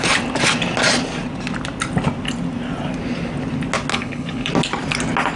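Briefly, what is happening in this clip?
Close-miked eating of rice porridge: wet chewing and mouth sounds, with many sharp clicks and scrapes of a spoon against a plastic takeout container.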